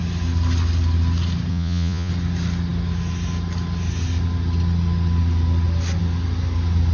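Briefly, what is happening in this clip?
A nearby engine running steadily with a low hum.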